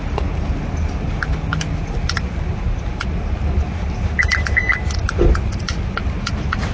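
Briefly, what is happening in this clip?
Scattered light clicks of buttons being pressed during Toyota key-remote programming.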